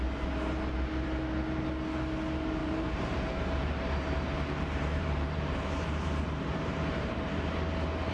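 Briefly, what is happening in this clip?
Boeing 777-300ER's twin GE90 turbofans running at takeoff thrust as the airliner rolls, lifts off and climbs away.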